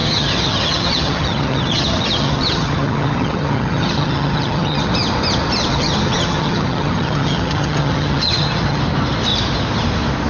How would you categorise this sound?
Soundscapes > Urban